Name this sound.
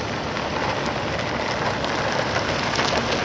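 truck engine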